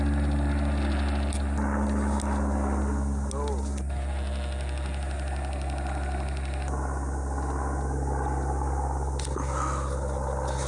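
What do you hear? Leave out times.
An airplane engine droning overhead, a steady hum whose pitch shifts a little a few times as it passes.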